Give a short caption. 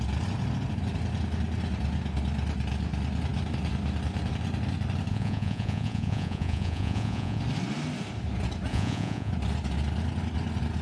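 A 2001 Ford Mustang GT drag car's V8 idling loudly.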